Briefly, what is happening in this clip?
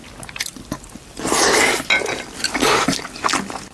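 Close-miked chewing and wet mouth sounds of someone eating jjajang rice and side dishes, with occasional crunching, coming in irregular clusters of short smacks.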